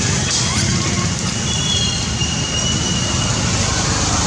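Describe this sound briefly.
Steady low background rumble.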